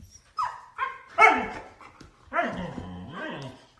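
Husky barking: a few short barks in the first second and a half, the loudest about one and a half seconds in, then a longer drawn-out call with wavering pitch near the end.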